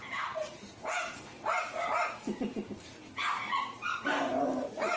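A dog barking repeatedly, about half a dozen high, drawn-out barks with short gaps between them.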